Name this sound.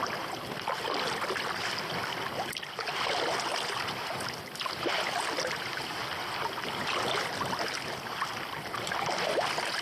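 kayak paddle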